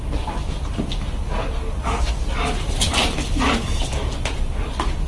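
Two pit bull-cross dogs whining and giving short yelps in excitement while at play.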